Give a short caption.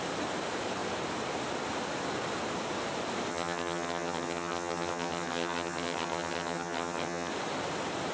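Steady, even rush of fast-flowing river water, with no breaks or changes.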